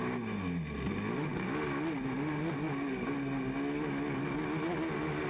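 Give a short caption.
450 race quad's engine running hard on the throttle, its pitch dipping and climbing back several times as the throttle is rolled off and back on. It is heard up close from a mount on the front of the quad.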